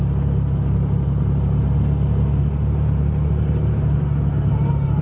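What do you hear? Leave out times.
Vehicle engine running steadily with a low hum, as heard while riding along.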